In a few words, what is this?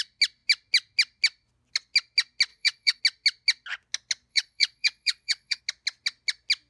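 cockatiel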